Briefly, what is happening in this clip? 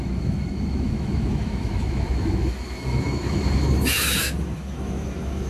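Hong Kong Light Rail Phase 4 light rail vehicle running past close by on curved track. Its wheels rumble low and squeal high and steady on the curve.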